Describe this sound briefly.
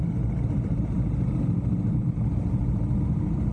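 Motorcycle engine running while riding, its pitch rising and falling gently.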